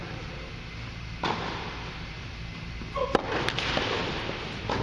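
Tennis balls struck by rackets during a serve and the rally after it: a sharp hit about one and a half seconds in, two more in quick succession around three and a half seconds, and another near the end, each echoing in the large indoor tennis dome.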